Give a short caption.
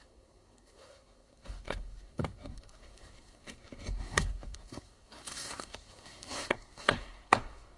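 Axe and hatchet work on split wood.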